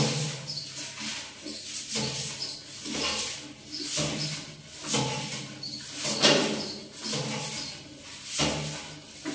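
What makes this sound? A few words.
toilet brush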